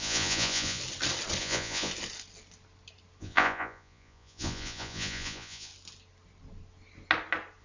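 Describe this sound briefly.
Game dice clattering inside a cloth dice bag as a handful is drawn blind, in two long rattles. A few sharp clicks follow as the dice are put down on the table.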